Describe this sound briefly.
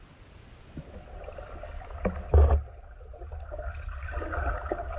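Water sloshing and gurgling around an underwater camera as a spearfishing diver swims.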